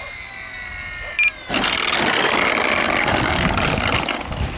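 Brushless electric motor and two-blade propeller of an XFly Tasman RC plane whining, its pitch falling as the throttle comes back on the landing approach. About one and a half seconds in, a sudden loud rushing noise takes over and runs steadily until just before the end.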